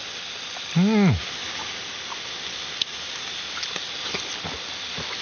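Slices of hanwoo beef sizzling steadily on a hot grill grate, with a few small pops scattered through it. About a second in, a short hum of enjoyment from the eater that rises and falls in pitch.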